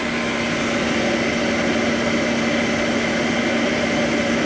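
Electric stand mixer running steadily at high speed, its whisk beating egg whites into a French meringue while sugar is added gradually.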